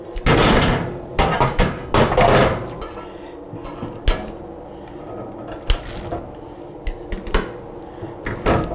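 Chrome wire cooking grate of a Coleman propane camp stove being unwrapped and handled: the metal grate clinks and rattles against the stove while its plastic packaging crinkles. A string of sharp clicks and clatters, loudest about one second and two seconds in, then lighter scattered clicks.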